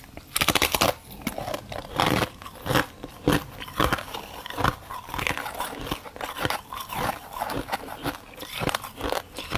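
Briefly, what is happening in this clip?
Close-miked biting and chewing of brittle freezer frost: repeated crisp crunches.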